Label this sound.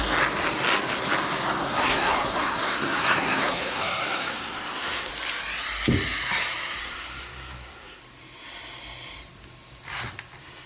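gas torch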